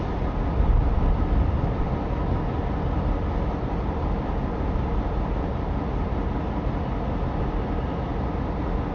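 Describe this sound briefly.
Diesel locomotive sound, the engine running steadily with a deep rumble and a constant low drone.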